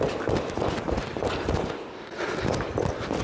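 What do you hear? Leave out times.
Sneakers stepping quickly on a rubber gym mat in and out of an agility ladder's squares: a rapid, uneven run of light footfalls and shuffles.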